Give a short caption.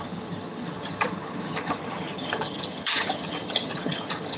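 A boxer dog nosing at a plastic treat-puzzle toy, sniffing and snuffling, with scattered clicks and knocks of plastic as the toy's lids shift.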